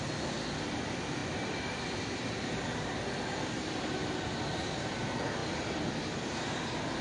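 Steady rushing background noise inside a large, mostly empty shopping mall, even and unchanging, with no distinct footsteps or other events standing out.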